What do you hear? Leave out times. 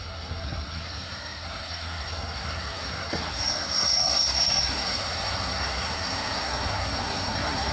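Diesel railcar idling at the platform, a steady low rumble.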